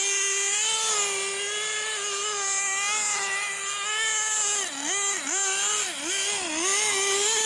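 HPI Pulse RC buggy's small two-stroke nitro engine running at high revs with a steady high-pitched whine. About halfway through, the revs drop and pick back up several times in quick succession as the throttle is lifted and reopened while the buggy drifts on snow-covered ice.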